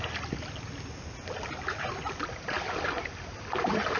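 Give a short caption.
Intermittent splashing and rustling from hands working beside a stream, in uneven clusters, with a few sharp clicks and a faint steady high hiss underneath.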